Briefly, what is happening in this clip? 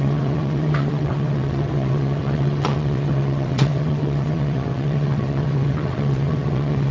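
Indesit IDC8T3 condenser tumble dryer running: a steady low motor hum over the even noise of the turning drum and fan.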